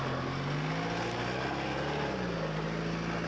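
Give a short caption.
Four-wheel-drive ute's engine under load, revving up and easing off again and again as it crawls up rock steps.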